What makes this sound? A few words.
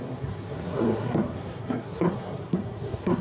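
taps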